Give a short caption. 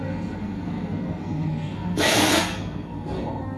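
Steady low mechanical hum.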